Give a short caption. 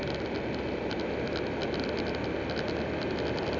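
Steady rush of riding wind over a bike-mounted camera's microphone, with the Buell 1125R's V-twin engine running underneath while under way.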